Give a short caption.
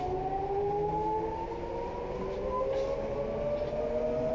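Seibu New 2000 series electric train starting off: a short air hiss, a few short beeps.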